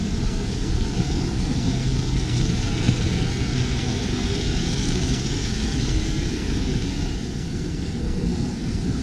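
Steady hubbub of a busy indoor hall: indistinct crowd chatter mixed into a constant wash of background noise, with no single sound standing out.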